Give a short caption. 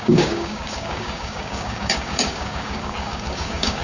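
Metal spatula knocking and scraping against a pan while stir-frying pinakbet vegetables.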